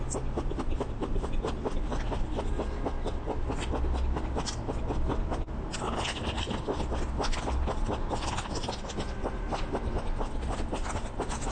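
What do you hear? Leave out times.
Close-miked snack eating: plastic snack wrappers crinkling and tearing, and a crunchy sesame stick being bitten and chewed, in a dense run of crackles and scratchy clicks with a few louder crunches.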